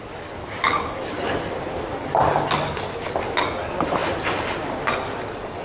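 Irregular sharp wooden knocks, about half a dozen, as wooden bolos (skittles) are stood back up in the pin frame of a bolo palma alley. The loudest knock comes about two and a half seconds in, over a faint indoor hall background.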